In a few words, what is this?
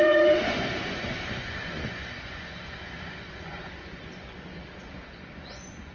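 train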